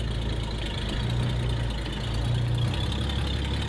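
1930 McLaughlin-Buick's six-cylinder engine running at low speed as the car drives slowly past, a steady low engine note.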